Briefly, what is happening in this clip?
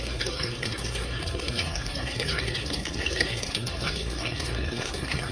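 Water in an indoor turtle tank trickling and dripping steadily, with many small splashes and bubbles, over a low steady hum.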